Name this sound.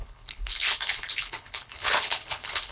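foil wrapper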